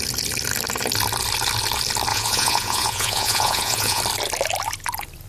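Water gushing from a hose into a glass tank, splashing and churning up bubbles as the tank fills. The flow stops suddenly about five seconds in.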